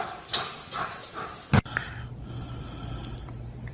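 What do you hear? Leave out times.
Dogs at play.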